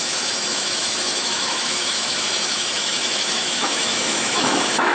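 Spindle of a Peddinghaus HSFDB 2500 B CNC plate drill boring into steel plate: a steady hissing cutting noise that grows louder near the end, with one sharp click about five seconds in.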